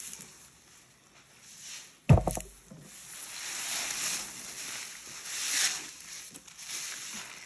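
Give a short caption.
Rubber-gloved hands squeezing and working a wet, powder-coated sponge in thick foamy cleaning paste, each squeeze a swell of wet, hissing noise.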